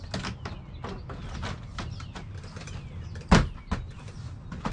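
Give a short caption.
Hand work on white vinyl siding: scattered clicks, taps and scraping of plastic siding pieces and tools.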